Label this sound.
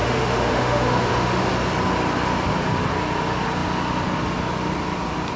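machine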